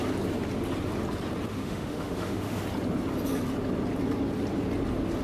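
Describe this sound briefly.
Harbour ferry's engine running with a steady low rumble while the boat lies alongside a landing pontoon.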